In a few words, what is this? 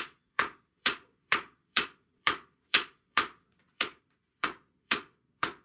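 hammer on anvil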